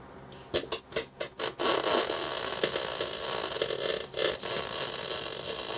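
MIG welder running solid hard wire, laying a quarter-inch tack weld on steel pipe. The arc starts in a few short sputtering bursts about half a second in, then runs steadily for about four seconds and cuts off suddenly.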